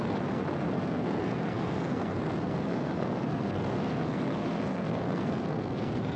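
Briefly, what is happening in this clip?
Yamaha MT-10's crossplane inline-four at about 200 km/h, mostly buried under heavy wind rush on the microphone.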